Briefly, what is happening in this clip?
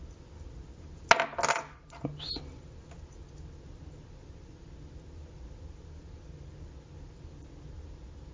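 Small circuit board handled and turned over in the fingers.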